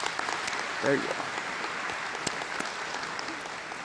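Audience applause, a steady patter of many hands that fades near the end. Sharper single claps from one person clapping close to the podium microphone stand out above it.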